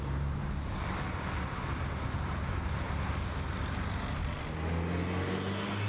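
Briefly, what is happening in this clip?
Car engines revving hard as several cars accelerate one after another, each pitch climbing, dropping at a gear change and climbing again as the car passes.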